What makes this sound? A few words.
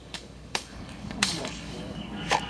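wood fire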